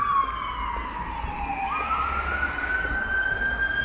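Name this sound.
siren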